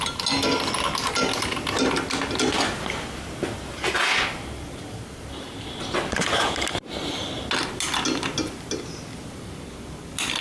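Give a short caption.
Hand tools working on a motorcycle's engine: a socket ratchet clicking in short runs, and metal tools and parts clinking and knocking.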